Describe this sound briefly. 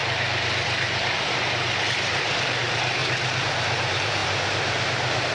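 Two KiwiRail diesel-electric locomotives hauling a coal train, their engines working hard as the train pulls away, a steady low drone with a rumble over it that grows gradually louder as they approach.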